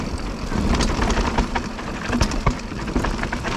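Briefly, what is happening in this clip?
Electric mountain bike ridden down a rough, rocky, badly worn trail: the tyres and frame rattle and clatter over the rocks in a constant stream of sharp knocks, over a steady rushing noise.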